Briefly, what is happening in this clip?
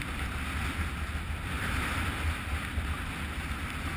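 Wind buffeting an action camera's microphone during a fast snowboard run, with the board hissing and scraping over the snow.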